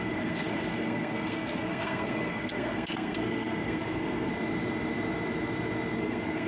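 A few light clicks and taps of wire leads and a soldering iron being worked on a hand-wired circuit, the sharpest about three seconds in, over a steady background hum with a faint high whine.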